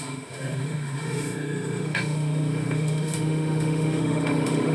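Small electric wiper motor of an improvised coil rewinder running with a steady hum. It starts about half a second in and gradually gets louder, with a few faint clicks.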